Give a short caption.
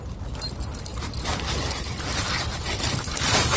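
Dry fallen leaves crackling and rustling close to the microphone, with scattered sharp clicks, as a body moves on the leaf litter during push-ups.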